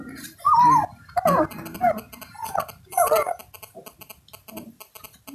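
Young white Swiss shepherd puppies whimpering: several short squeaky cries that rise and fall in pitch, bunched in the first half and fading after, over a faint rapid ticking.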